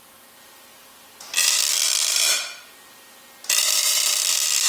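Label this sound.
welder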